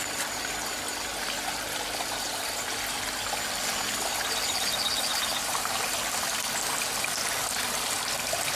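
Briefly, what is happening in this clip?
Water trickling steadily through a garden pond's planted lagoon filter and stone-filled channel, fed at a low flow by a small pump.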